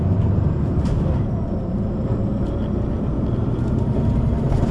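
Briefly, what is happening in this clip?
2003 Neoplan N 4416 city bus under way: the engine runs steadily and the ZF gearbox whines, its pitch slowly rising and falling as the bus changes speed.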